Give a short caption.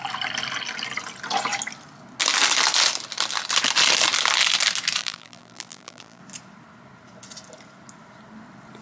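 Paper bag and plastic wrap crinkling as a bag of wrapped donuts is opened and a donut is unwrapped by hand.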